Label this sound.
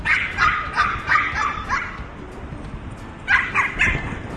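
dog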